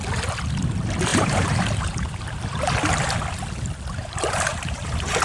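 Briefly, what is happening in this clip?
Small lake waves lapping and splashing against the rocky shore in irregular swishes, with wind rumbling on the microphone.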